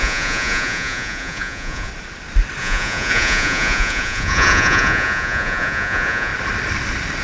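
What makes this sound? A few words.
water splashing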